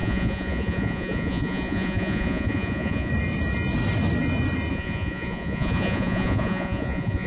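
Union Pacific double-stack intermodal freight train rolling past close by: a steady, loud rumble of wheels on the rails. A steady high ringing from the grade-crossing signal's bell runs over it.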